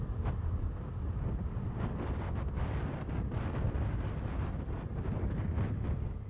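Heavy wind buffeting the microphone in irregular gusts over a steady low rumble.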